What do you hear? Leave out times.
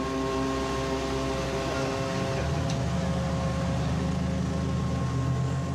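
Agent boat's engine running steadily at low revs as it holds alongside a tanker.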